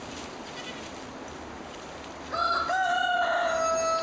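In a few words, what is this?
rooster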